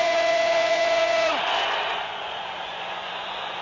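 A ring announcer holding the last word of 'Let's get ready to rumble!' into a handheld microphone as one long, steady, high-pitched call, which cuts off about one and a half seconds in. An arena crowd then cheers.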